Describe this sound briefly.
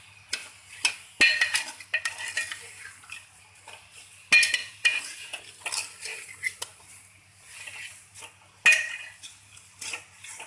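Steel ladle scraping and clinking against a hammered steel pot as chunks of mutton are stirred.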